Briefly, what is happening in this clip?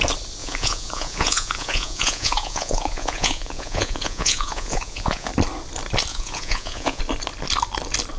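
Close-miked eating: a person biting and chewing soft, sticky glutinous rice pastries, with many small mouth clicks and smacks throughout. A steady high hiss lies underneath.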